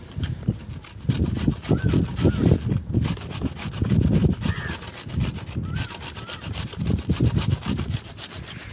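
Food being grated on a handheld grater: rapid scraping strokes in several bursts.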